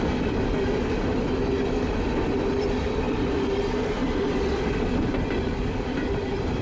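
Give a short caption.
Empty coal hopper cars of a freight train rolling past at close range: a loud, steady rumble with wheels clicking over rail joints.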